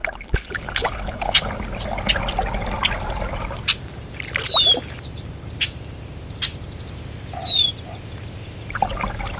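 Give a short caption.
Canoe paddle strokes in calm water: water swirling and trickling off the blade, with small splashes and clicks.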